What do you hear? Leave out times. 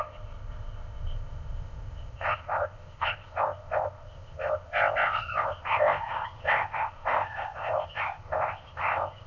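Beagles giving tongue while running a track in brush: quick runs of high yipping barks.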